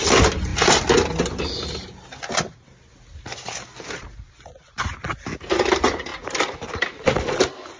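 A sheet of paper rustling and crinkling as it is handled and turned, in two spells with a quieter stretch in the middle.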